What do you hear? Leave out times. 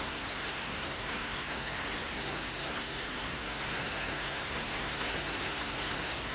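Steady rain falling, an even hiss of rain on hard surfaces.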